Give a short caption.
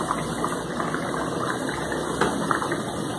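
Cassava pieces deep-frying in hot oil in a pan: steady sizzling with many small crackles.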